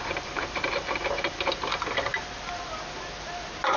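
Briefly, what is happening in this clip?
Irregular small clicks and taps of a screwdriver and hands on the plastic housing and circuit board of a variable frequency drive as it is being taken apart.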